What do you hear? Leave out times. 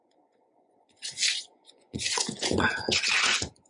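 Strips of patterned scrapbook paper being handled: lifted, shuffled and slid across a cutting mat.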